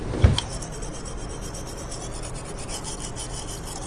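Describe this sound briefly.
A soft thump.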